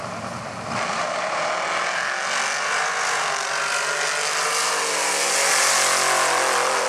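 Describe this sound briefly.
Drag-race launch: a pickup truck and a car leave the starting line at full throttle, engines rising in pitch as they pull away down the strip. Later a car engine runs steadily at low revs.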